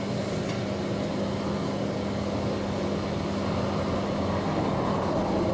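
Steady mechanical hum at one low pitch over a constant hiss, growing slightly louder near the end.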